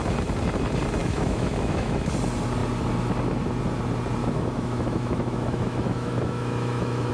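Motorboat running at speed, with wind and water spray rushing past the camera. About two and a half seconds in, the steady hum of the Yamaha four-stroke outboard comes in clearly and holds.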